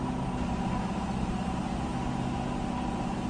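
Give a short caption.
An engine idling steadily, an even low hum.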